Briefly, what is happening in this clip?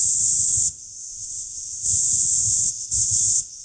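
Cicadas singing in a dense, steady high-pitched buzz that briefly cuts out several times.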